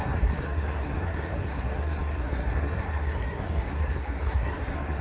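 Insect chirping, a faint high chirp repeating evenly about three times a second, over a steady low rumble.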